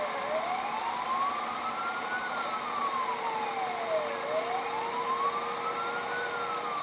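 Fire engine siren in a slow wail, its pitch rising for about two seconds and falling for about two seconds, over and over, heard from inside the moving truck's crew cab.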